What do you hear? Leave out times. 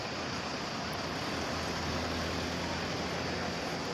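Steady rumbling noise of a boat under way on the water, its motor running.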